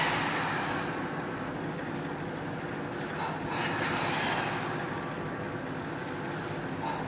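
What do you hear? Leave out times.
A steady mechanical hum runs throughout.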